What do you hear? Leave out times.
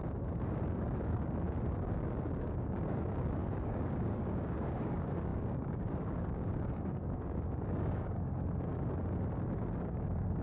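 Light single-engine airplane's piston engine and propeller droning steadily, heard inside the cabin.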